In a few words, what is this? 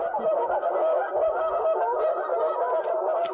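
goose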